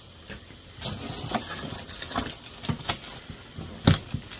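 Paper cross-stitch charts and their packaging being handled and sorted, with faint rustling and several small clicks and taps; the sharpest click comes about four seconds in.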